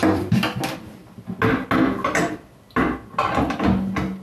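A 13-inch tom being tuned down with two drum keys: several clicks and knocks from the keys and from handling the drum, with a couple of brief low ringing notes from the drumhead.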